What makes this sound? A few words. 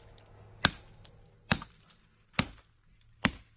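wood strikes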